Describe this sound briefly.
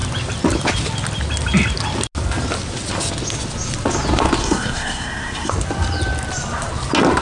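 Chickens clucking in the background, with light clicks and rustling as fresh red chilies are destemmed by hand over a metal tray.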